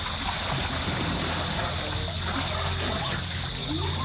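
Water splashing and sloshing as a small child swims across a pool, kicking and paddling. A steady high insect drone runs underneath.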